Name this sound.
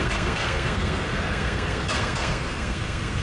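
freight train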